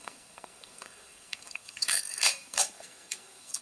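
The hinged film door of a Ricoh KR-5 35 mm SLR being swung shut: a brief scrape about halfway through, then two sharp snaps about a third of a second apart as it latches, with a few light handling ticks before and after.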